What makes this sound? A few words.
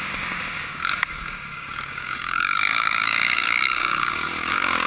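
quad engine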